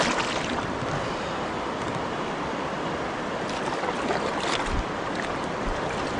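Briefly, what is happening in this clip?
Fast-moving river current rushing around a kayak hull.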